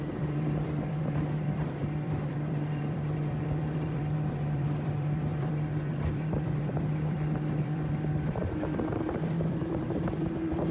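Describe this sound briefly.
25 hp Johnson outboard motor running steadily, pushing a small aluminium jon boat along at speed, with a steady low drone.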